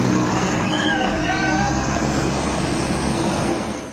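Engine and road noise inside the cab of a moving truck, a steady loud drone. From about a second in, a voice calls out over it for about a second.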